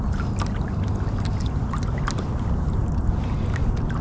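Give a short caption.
Water lapping and splashing against the hull of a Hobie Compass pedal kayak as it moves along, with many small splashes and drips over a steady low rumble.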